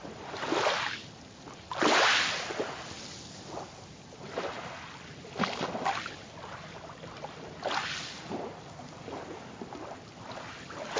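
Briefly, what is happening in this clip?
Small ocean waves breaking and washing up a sandy shore.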